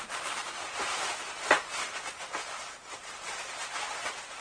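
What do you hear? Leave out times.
Handling noise while unpacking: faint rustling and small ticks.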